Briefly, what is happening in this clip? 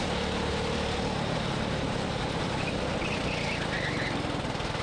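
Go-kart engine running steadily and loudly, its pitch slowly rising and falling as the kart speeds up and slows.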